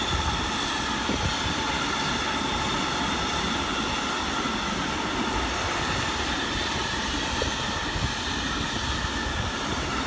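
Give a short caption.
Freight train passing through a station.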